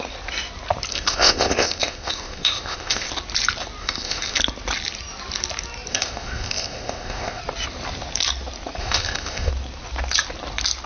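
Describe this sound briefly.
Close mouth sounds of a person eating rice and fish curry by hand: chewing with many short wet clicks and smacks, and a few small crunches, over a faint low hum.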